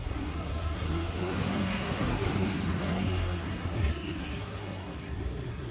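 Motor vehicle engine running with a steady low rumble that swells around one and a half to two and a half seconds in and then eases off, with one short knock about three and a half seconds in.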